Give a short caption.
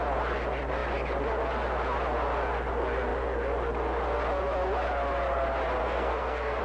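CB radio receiver audio: faint, unintelligible voices buried in loud static.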